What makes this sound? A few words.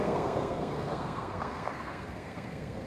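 sea waves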